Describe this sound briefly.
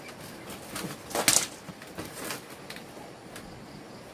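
Split bamboo strips clattering and clacking against each other as they are woven by hand into a mat. The sharp clicks come scattered.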